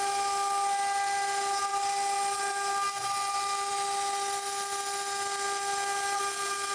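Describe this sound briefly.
CNC router spindle running with a steady high whine over the hiss of its small bit cutting through an MDF sheet. The whine dips briefly a few times as the cut changes.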